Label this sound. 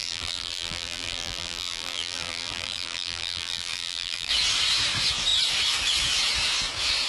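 parakeet flock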